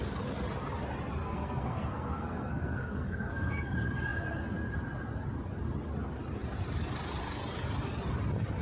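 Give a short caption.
Steady traffic noise on a busy city road.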